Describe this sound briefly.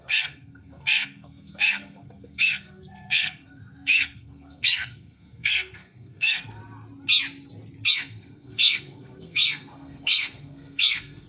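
Caged songbird calling over and over.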